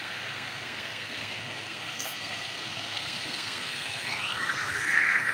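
Small waves breaking and washing up a sandy beach, a steady hiss of surf, with one wave washing in louder near the end.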